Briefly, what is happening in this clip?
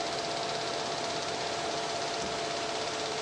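Galaxy ProPac GM-550 straight-line folder-gluer running: a loud, steady mechanical whir of its belt transports and electric drive motor, with a few steady whining tones over it.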